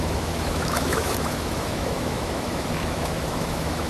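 Steady outdoor wash of lake water and wind, with a low rumble underneath.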